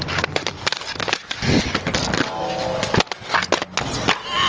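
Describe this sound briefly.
Inline skates rolling and clattering on skatepark concrete, with many sharp knocks from landings and hits, and wind on the microphone.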